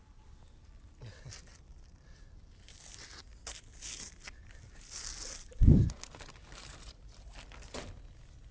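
Plastic cat food pouch being torn open and crinkled, a crackling, rustling sound, followed about five and a half seconds in by a short, heavy thump, with a second thump at the very end.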